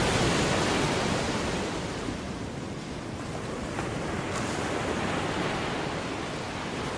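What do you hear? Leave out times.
Ocean surf.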